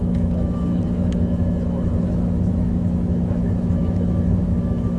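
Steady running noise inside a moving passenger train coach: a continuous low hum over a rumble, with two faint clicks in the first second and a half.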